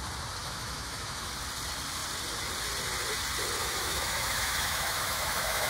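OO gauge model train running along garden track: a steady rushing running noise that grows slowly louder as it approaches.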